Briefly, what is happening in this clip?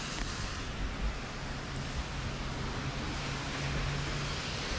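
Rainy street ambience: a steady hiss of rain and traffic on wet pavement, with wind buffeting the microphone.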